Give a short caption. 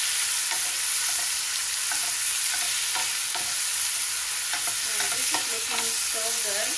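Shrimp, sliced peppers and carrots sizzling in oil in a frying pan, a steady hiss, with a wooden spatula knocking and scraping against the pan now and then as the mix is stirred.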